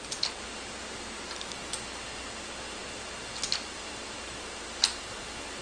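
A few light, sharp computer-mouse clicks, spaced a second or more apart, as lines are drawn in a drawing program. They sit over a steady low hiss and hum.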